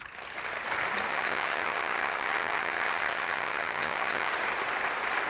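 An audience applauding, the clapping starting right away and quickly swelling to a steady, sustained level.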